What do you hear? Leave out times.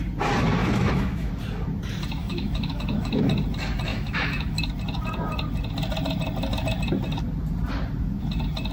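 Zoyer ZY988 overlock sewing machine stitching a knit-mesh shoe upper, running in two stretches with a fine high whine over a steady low workshop hum.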